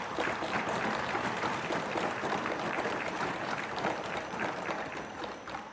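A chamber full of legislators applauding, a dense patter that starts suddenly and dies away near the end.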